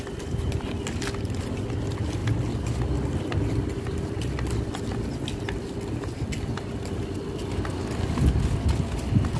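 Wind buffeting a handheld phone microphone while walking outdoors, with a steady hum underneath that fades out about two-thirds of the way through, and scattered light clicks.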